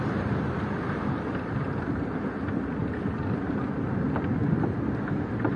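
Steady rush of surf breaking on the beach, mixed with wind on the microphone, with a faint click or two in the second half.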